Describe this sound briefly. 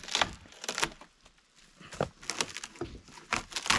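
Wood and bark cracking and tearing as pieces are pulled loose by hand: a string of irregular sharp snaps and crunches.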